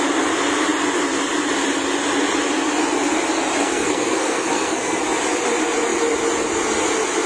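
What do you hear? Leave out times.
Airbus A350-1000's Rolls-Royce Trent XWB turbofan engines running at idle as the aircraft taxis in close by: a steady, loud rushing whine.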